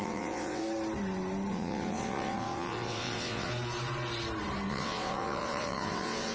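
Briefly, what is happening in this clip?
Cars drifting: engines revving, their pitch rising and falling over and over, with tyres squealing and skidding on the asphalt.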